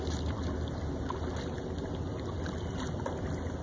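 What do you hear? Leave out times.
Steady outdoor background noise with a low rumble of wind on the microphone, broken by a few faint clicks.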